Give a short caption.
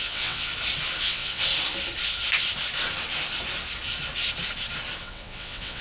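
A hand-held pad rubbing back and forth over a poplar-and-alder wooden cutting board as finishing oil is worked in, a dry scratchy sanding sound in quick strokes with a few short pauses.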